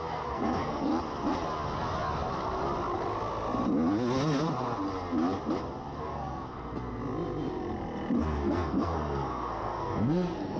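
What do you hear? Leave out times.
Dirt bike engine ridden hard off-road, revving up and falling back again and again as the rider accelerates, shifts and brakes, with occasional sharp knocks from the bike over the rough trail.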